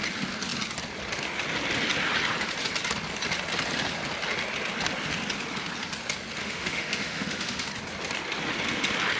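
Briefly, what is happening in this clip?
LEGO 12-volt toy train running along plastic track: motor noise with rapid clicking of the wheels over the rails.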